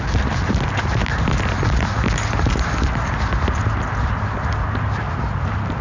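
Brisk footsteps on an asphalt road, about three steps a second over the first three seconds, then fading under a low steady rumble.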